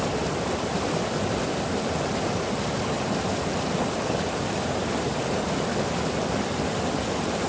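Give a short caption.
Rocky stream rushing in white water over and between boulders: a steady, full rush of water that does not change.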